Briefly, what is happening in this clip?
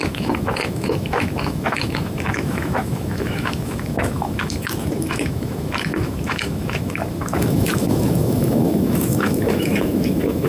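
Close-miked biting and chewing of a cream-filled chocolate croquant choux puff: many small, irregular crunchy crackles from the sugary crust over soft chewing.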